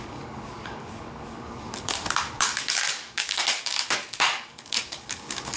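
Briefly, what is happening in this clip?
Cardboard and plastic packaging being handled and packed up.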